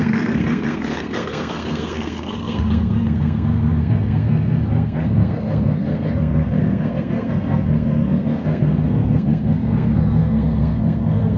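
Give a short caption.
Turbocharged drag car's engine running steadily.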